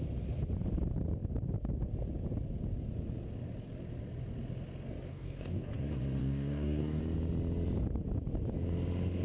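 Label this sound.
motorcycle engine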